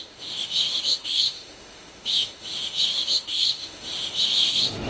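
High-pitched outdoor chirping in repeated short bursts, about three or four a second, in runs broken by brief pauses. Near the end a low rushing noise sets in beneath it.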